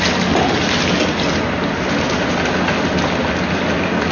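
Hot pasta water pouring from a stainless-steel saucepan through a stainless mesh strainer into the pot below, a steady splashing as the spaghetti is drained.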